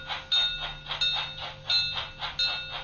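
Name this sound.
model train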